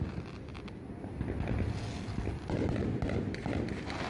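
Fireworks going off: an irregular string of sharp bangs and pops, thicker in the second half.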